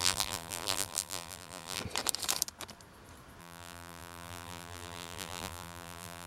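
Tea-bag sachet crinkling as it is handled: a dense run of crackles for about three seconds. After that only a faint hiss remains, with a couple of soft clicks.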